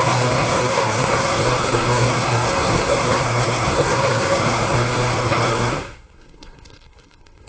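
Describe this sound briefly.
A kitchen faucet's spray is running into a stainless steel sink that is filling with soapy water, making a steady rushing hiss.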